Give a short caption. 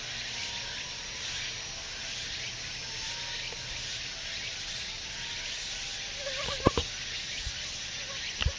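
Steady summer insect chorus, a dense high buzz of rapid ticking.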